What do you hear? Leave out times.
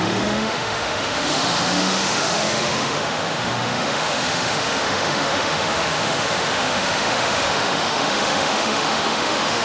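Liebherr R962 Litronic hydraulic excavator's diesel engine running under load, its pitch dipping and climbing again as the hydraulics dump the bucket and swing the arm.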